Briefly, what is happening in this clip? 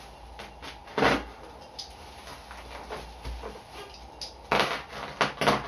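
Bubble wrap and packing tape around a parcel being cut and torn open.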